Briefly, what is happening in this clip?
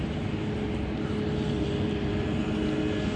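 A distant engine drones steadily with a faint hum, over low outdoor background noise.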